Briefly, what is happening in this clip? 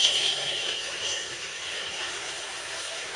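Electric motors and geared drivetrains of scale RC crawler trucks whining as they crawl, the sound swelling and easing as the throttle changes.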